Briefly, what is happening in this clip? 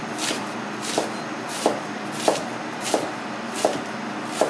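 Chef's knife chopping cabbage on a plastic cutting board.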